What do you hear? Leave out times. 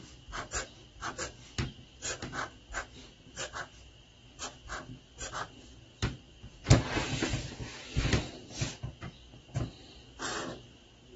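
Sharpie permanent marker scratching across paper in short, separate strokes, faint overall.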